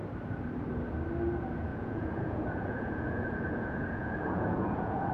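King quail calling: a faint, thin, drawn-out whistle held steady over background hiss, stepping up slightly in pitch midway, with a louder, lower whistle beginning to swell near the end.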